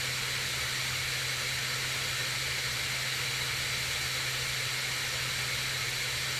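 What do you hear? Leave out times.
Cirrus SR22's six-cylinder piston engine and propeller droning steadily in cruising flight, under an even rushing hiss of airflow past the microphone.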